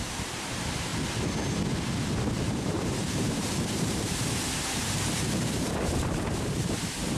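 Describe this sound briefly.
Strong gusting wind thrashing through trees, with heavy wind buffeting on the microphone.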